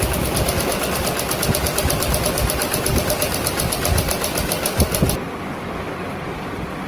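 Usha sewing machine stitching, its needle mechanism ticking in a rapid, even rhythm. About five seconds in, the ticking cuts off abruptly and a quieter low noise remains.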